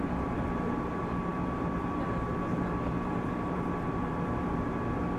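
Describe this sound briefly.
JR 205 series 600 subseries electric train running at a steady speed, heard from inside the passenger car: a constant rumble of wheels on rail with a few held hum tones from the running gear.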